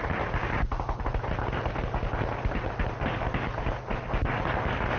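Audience applauding: a dense, steady crackle of clapping.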